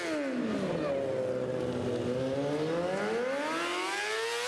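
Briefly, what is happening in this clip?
Stunt motorcycle engine revving up and down, its pitch climbing and falling in long swells.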